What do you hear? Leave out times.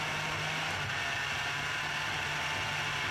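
Micro sprint car's engine running hard at racing speed on a dirt oval, heard up close from the cockpit.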